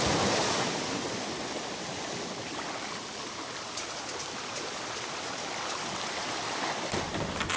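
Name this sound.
rushing noise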